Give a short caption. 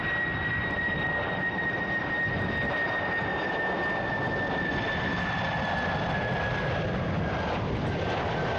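Boeing 747-400F freighter's jet engines on landing approach: loud, steady jet noise with a high whine that slowly drops in pitch as the aircraft passes.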